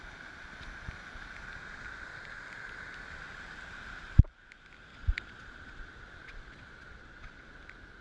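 Rushing water from a stream torrent flooding across a hill path, mixed with wind on the camera. A sharp knock comes about four and a half seconds in, after which the rush drops and thins. A second knock follows, then a quieter rush with scattered small clicks.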